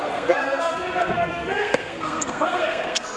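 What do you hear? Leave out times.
Voices of a crowd and wrestlers shouting in a hall, cut by about six sharp impacts such as slaps or bodies hitting hard surfaces as the match brawls around ringside.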